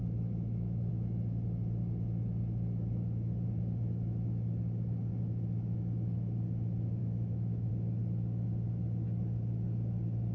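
Boeing 767-300ER turbofan engines at climb power, heard from inside the cabin over the wing: a loud, steady drone with a strong low hum that does not change.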